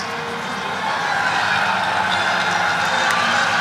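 Steady low crowd murmur from spectators in the stands, with faint scattered cheering and clapping.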